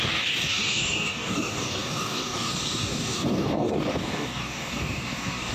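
Matador Shantui crawler excavator's diesel engine running under load as it digs, with a louder rough noise from the work about three and a half seconds in.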